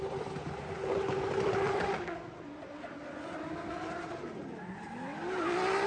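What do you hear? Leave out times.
Drift cars sliding sideways under power, engines at high revs and tyres squealing.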